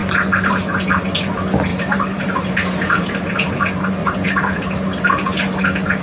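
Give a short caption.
Kittens eating from bowls: a rapid, continuous run of small wet licking and chewing clicks, over a steady low hum.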